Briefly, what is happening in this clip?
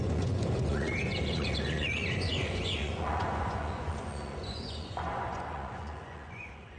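Outdoor ambience: birds chirping over a steady low background rumble.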